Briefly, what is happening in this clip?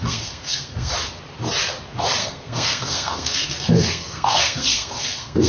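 Paintbrush bristles swishing back and forth over a wooden headboard panel, brushing on a wet, watered-down grey paint wash.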